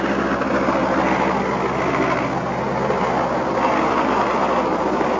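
Light aircraft's piston engine running steadily, a constant hum with a rushing noise, heard from inside the cabin.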